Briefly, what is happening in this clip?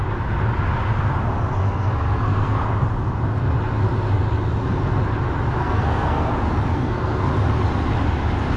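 Steady road traffic heard from a bicycle.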